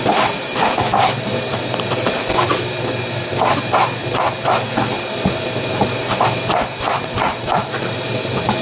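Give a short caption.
Kitchen knife slicing eggplant on a wooden cutting board.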